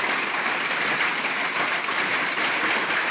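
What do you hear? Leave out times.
Hailstorm: dense hail and rain pelting the patio roof overhead and the lawn, a loud, steady patter with no letup.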